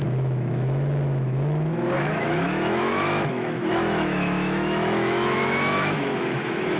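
SVT Mustang Cobra's 4.6L DOHC V8 heard from inside the cabin while driving. The engine pulls under acceleration, its pitch rising, dipping and rising again, then it settles to a steadier, lower note near the end.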